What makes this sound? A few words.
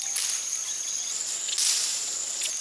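machete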